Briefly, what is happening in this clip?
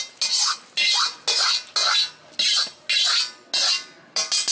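Wok spatula scraping fried rice out of a wok onto a platter.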